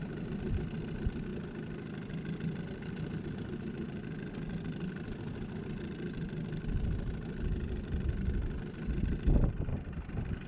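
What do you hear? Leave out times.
Outboard motor idling with a steady hum while the boat sits with a fish on the line.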